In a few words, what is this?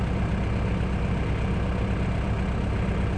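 engine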